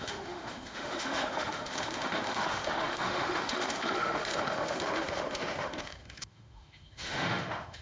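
Hard plastic wheels of a child's ride-on tricycle rolling over a concrete patio, a continuous clattering rattle with many small clicks that stops about two-thirds of the way through.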